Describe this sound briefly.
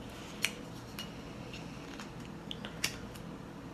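Carving knife cutting into a small wooden block by hand: a few sharp clicks and snaps as chips are sliced away.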